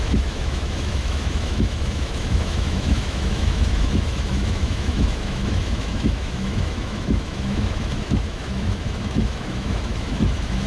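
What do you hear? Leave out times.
Heavy rain drumming on a car's roof and windshield, heard from inside the cabin, over the steady low rumble of the car driving.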